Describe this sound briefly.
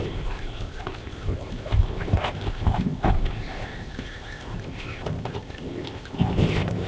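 Wind rumbling on the microphone on an open boat, with water against the hull and scattered clicks and knocks from the fishing gear and boat.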